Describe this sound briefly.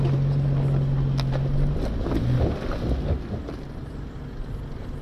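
Isuzu MU-X's diesel engine pulling steadily in low range up a rocky track, with stones cracking and popping under the tyres as it passes close by.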